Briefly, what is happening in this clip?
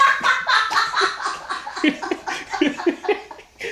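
People laughing hard in repeated bursts.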